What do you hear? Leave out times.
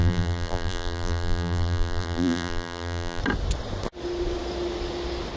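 Low rumble of wind buffeting the microphone.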